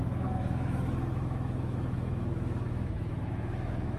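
Side-by-side utility vehicle's engine running at a steady speed as it drives across the pasture, heard from the seat.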